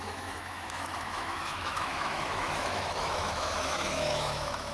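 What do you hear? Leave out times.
A road vehicle passing by.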